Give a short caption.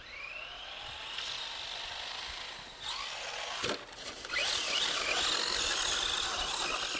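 Traxxas Stampede 4x4 RC truck's Turnigy 3665 brushless motor on a 3S LiPo, whining at high pitch as it rises and falls with the throttle over two long runs. A few sharp knocks come in between.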